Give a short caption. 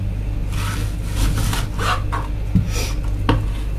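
Kitchen handling sounds.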